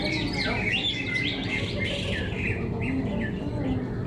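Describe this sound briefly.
Several caged cucak ijo (green leafbirds) singing at once in a dense run of fast chirps, trills and whistled phrases that overlap without a break.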